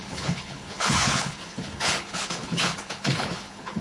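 About four short, breathy puffs of air spaced under a second apart, over a faint steady low hum, as the player readies the reeds of the double pipes before playing.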